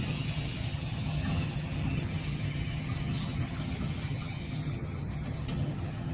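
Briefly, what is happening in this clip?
Freight train's boxcars rolling past at close range: a steady low rumble of steel wheels on the rails.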